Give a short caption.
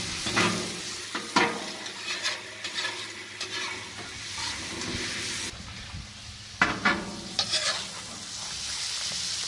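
Pieces of meat sizzling in hot oil in a large aluminium cauldron, with a metal spatula scraping and knocking against the pan as they are stirred. The scrapes come in irregular clusters over the steady sizzle.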